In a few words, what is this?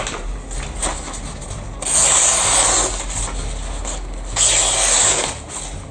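paper cutting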